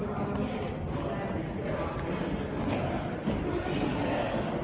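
Footsteps going down hard stairs, with indistinct voices in the background.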